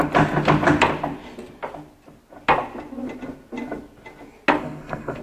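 Ferguson TE20's gearbox main shaft splines clicking and rubbing against the clutch plate as the drivetrain is rocked to line the two halves up. There is a quick run of metallic clicks in the first second, then single knocks near the middle and near the end. The splines are not yet lined up.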